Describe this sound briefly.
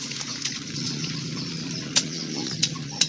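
Small birds chirping rapidly and without a break in high, falling notes.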